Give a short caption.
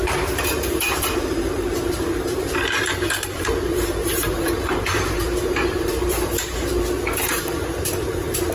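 18-nozzle PVC plastisol dispensing machine running: a steady mechanical hum with scattered clicks and taps from its moving parts.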